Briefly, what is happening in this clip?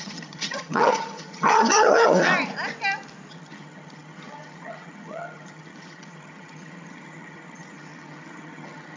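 A dog barking.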